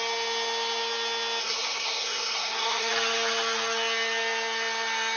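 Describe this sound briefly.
Dremel multi-tool running steadily as it cuts a slot through a trail camera's plastic door, its pitch wavering slightly as it bites.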